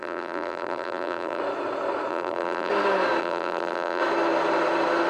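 Countertop blender with a glass jug running, puréeing a thick mix of sprouted wheat, ryazhenka, cranberries and honey. About two and a half seconds in it grows louder and a steady motor hum comes through.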